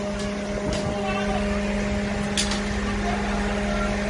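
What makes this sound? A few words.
fire engine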